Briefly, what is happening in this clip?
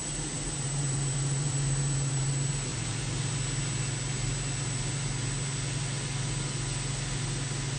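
A CNC milling machine cutting Monel K500 with a 1/2-inch Harvi III end mill at 1375 rpm under flood coolant. Coolant spray makes a steady hiss, and a low cutting hum steps up and down in pitch several times. The machinist judges the cut to be sounding perfect.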